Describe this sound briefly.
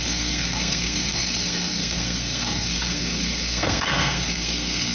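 Mushrooms, shallots and herbs sizzling in olive oil in a frying pan, with red wine added to reduce, while a silicone spatula stirs and scrapes the pan.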